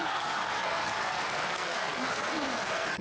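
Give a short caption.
Studio audience applauding after a joke's punchline.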